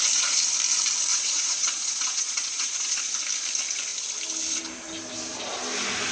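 Kohler commercial toilet flushing: a loud rush of water into the bowl that eases off about five seconds in, then carries on more quietly.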